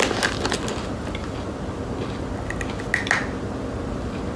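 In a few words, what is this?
snack bag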